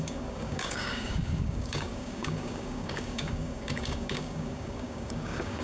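Scattered light clicks and crinkles of a clear plastic sticker sheet being handled and shifted by hand.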